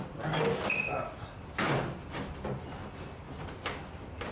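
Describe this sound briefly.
Clunks, knocks and scraping as an E30's radiator is worked loose and lifted out of the engine bay, with a few short high squeaks among them.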